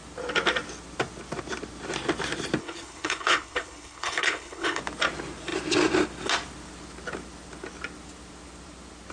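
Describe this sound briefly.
Fingers handling the plastic Lovely Lamb toy manual sewing machine while threading it: irregular light clicks, taps and scratchy rustles of thread and plastic.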